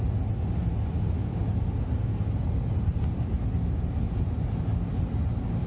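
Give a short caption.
Steady low rumble of a car driving on a snowy, slushy highway, heard from inside the cabin: tyre and engine road noise.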